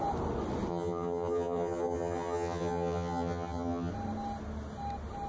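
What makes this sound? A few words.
metal detector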